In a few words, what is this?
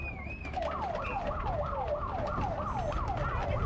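siren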